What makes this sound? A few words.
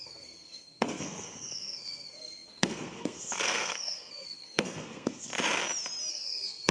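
firework cake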